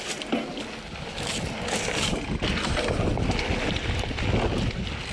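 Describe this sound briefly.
Mountain bike descending a rough downhill trail: wind rushes over the microphone while the tyres run over dirt, and the bike rattles and knocks over bumps in frequent sharp clicks.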